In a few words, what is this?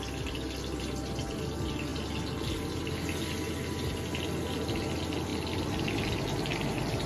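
frying fish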